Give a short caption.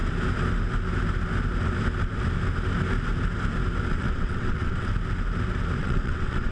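Bushcaddy ultralight floatplane's engine and propeller running steadily under power while the plane climbs, heard from a camera mounted outside under the wing.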